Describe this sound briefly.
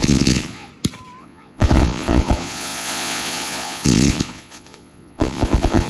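Aerial fireworks going off.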